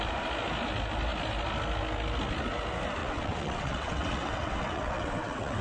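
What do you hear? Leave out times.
Heavy diesel engines of an excavator and dump truck running steadily with a deep rumble.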